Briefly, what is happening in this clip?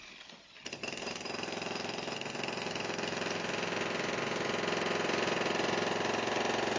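Dongcheng electric demolition hammer chiselling into a hard concrete slab, hammering in four long runs with three short pauses between them.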